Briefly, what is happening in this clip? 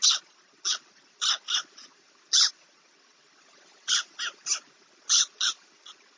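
An animal calling over and over: short, sharp calls, sometimes single and sometimes in quick pairs or runs, coming at uneven gaps. A faint steady hum lies underneath.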